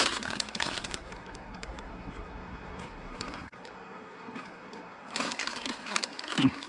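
Crinkling of a Flaming Hot Cheetos foil snack bag being handled as a hand reaches in for chips, in two spells: through the first second and again from about two-thirds of the way in.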